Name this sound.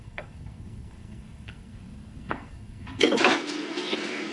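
drawer rummaging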